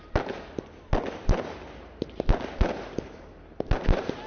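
Aerial fireworks shells bursting in a quick, irregular run of about a dozen sharp bangs, each trailing off in an echoing rumble.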